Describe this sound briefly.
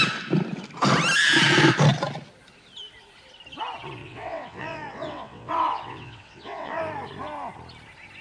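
Lion growls and roars in a string of separate calls with short gaps.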